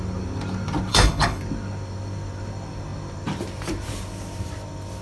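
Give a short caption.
Beko BKY 2317 B front-loading washing machine door being opened.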